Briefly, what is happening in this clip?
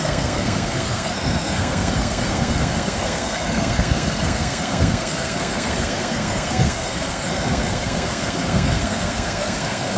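Water of a small, low waterfall splashing over rock ledges into a shallow stream: a steady, even rush.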